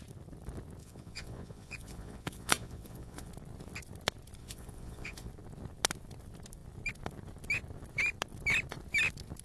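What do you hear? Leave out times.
Mouse squeaking.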